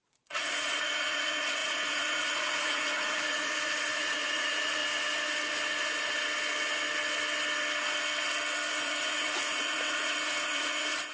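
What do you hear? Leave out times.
Pillar drill running steadily with a Forstner bit, boring recesses for bolt heads in a wooden board.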